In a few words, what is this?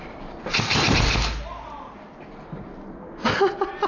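airsoft rifle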